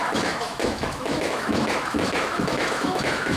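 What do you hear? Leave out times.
Two speed jump ropes whipping round and ticking on the gym floor in fast double-unders.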